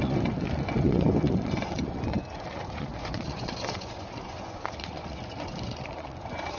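Fat-tyre bicycle rolling along a rough road, its tyres rumbling, with wind buffeting the microphone; the buffeting is heavier for the first two seconds or so, then settles into a steadier, quieter rush.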